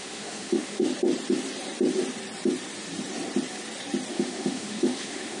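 Marker pen writing on a whiteboard: a dozen or so short, irregular faint taps and squeaks as the strokes are drawn.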